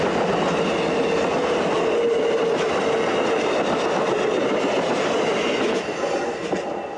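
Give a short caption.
Amtrak passenger train's locomotive horn sounding a short blast.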